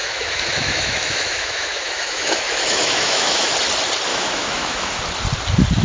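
Sea waves washing against a rocky shore: a rushing hiss that swells and then eases off. A few low thumps come near the end.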